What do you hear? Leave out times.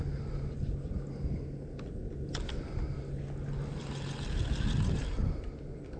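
Handling noise from a spinning rod and reel being picked up and worked by hand: rustling and low knocks.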